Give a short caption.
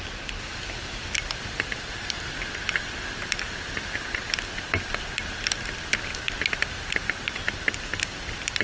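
Steady rushing hiss of a creek in flood over the road.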